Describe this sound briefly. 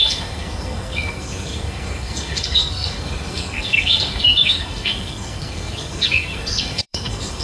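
Small birds chirping and twittering, many short high calls overlapping, over a low steady background rumble.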